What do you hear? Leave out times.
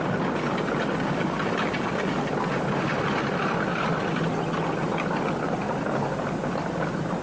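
Horse-drawn carriage crossing a stone bridge: a steady rumble of rolling wheels with scattered clicks of hooves.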